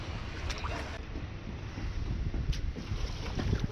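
Wind rumbling on the microphone over the wash of shallow river water, with a few brief splashes as a king salmon is handled in the water.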